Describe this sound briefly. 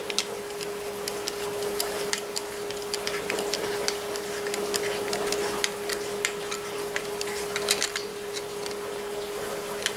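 Small metal parts and a flat-blade screwdriver clicking and scraping against the cast-iron Farmall touch-control housing as a part is worked into its bore, with scattered clicks over a steady hum.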